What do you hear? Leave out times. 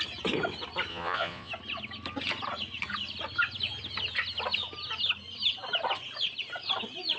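A flock of chickens with many small chicks, clucking and cheeping: a continuous stream of short, overlapping calls.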